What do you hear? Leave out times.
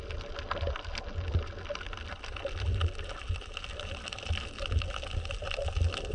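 Muffled underwater water noise picked up by a submerged camera.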